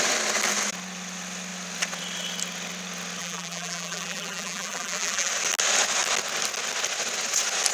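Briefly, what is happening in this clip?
Lamborghini Aventador's V12 engine revving and accelerating away, its pitch rising and falling several times, with three louder surges of exhaust noise.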